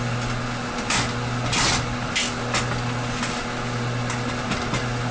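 Stove fan running with a steady, loud motor hum. Several brief rustling and handling noises sound over it in the first three seconds.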